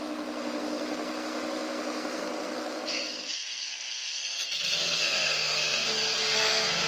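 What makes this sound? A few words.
power tools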